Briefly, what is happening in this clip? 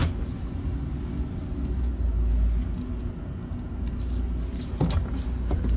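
Scattered small clicks and taps of hand tools and small mouse parts being handled on a rubber work mat.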